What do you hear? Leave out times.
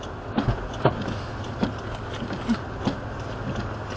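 Steady hum of a parked car idling, heard from inside the cabin.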